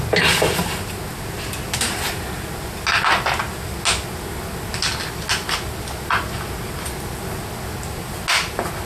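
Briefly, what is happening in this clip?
Scattered light clicks, taps and short rustles of a thick red power cable with a copper lug and small hardware being handled and fitted.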